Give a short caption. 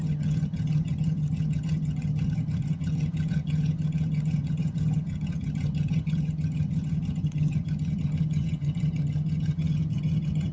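Jeep Cherokee race truck's engine idling steadily, a low, even running sound with no revving.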